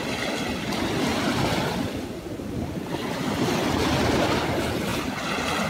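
Small ocean waves breaking and washing up the sand, with some wind on the microphone. The surf swells louder about three and a half seconds in.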